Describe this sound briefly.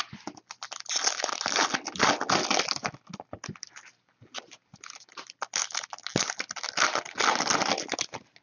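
Trading-card pack wrappers being torn open by hand, crinkling and tearing.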